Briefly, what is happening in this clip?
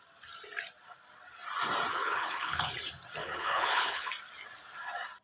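Hands churning gritty wet sand-cement in a bucket of water.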